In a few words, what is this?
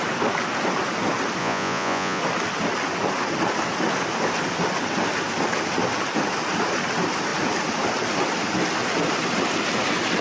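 stream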